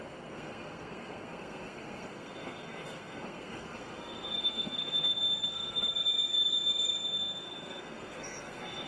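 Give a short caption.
Carriages of the La Mure railway's electric train rolling along a curve.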